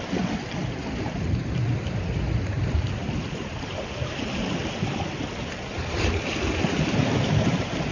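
Sea water lapping and sloshing against the rocks, with uneven low rumbling from wind on the microphone.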